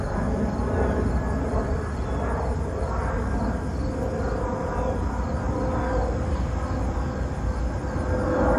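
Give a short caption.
Small business jet passing overhead at a distance: a steady low rumble with a droning hum above it.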